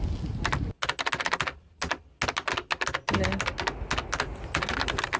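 Rapid, irregular clicking of typing on a computer keyboard. It starts about half a second in and breaks off into dead silence twice.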